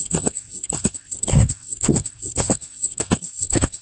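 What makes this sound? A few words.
squeaky toy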